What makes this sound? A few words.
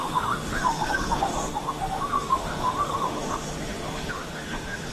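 birds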